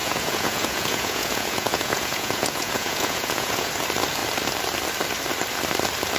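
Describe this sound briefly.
Heavy rain falling steadily on a tarp shelter and the forest floor.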